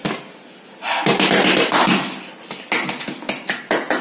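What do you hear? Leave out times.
Metal fork and spoon clinking and scraping against a ceramic plate while a plate of noodles is eaten, in many short, irregular clicks.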